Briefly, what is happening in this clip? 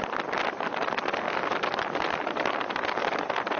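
Car driving: a steady rush of road and wind noise.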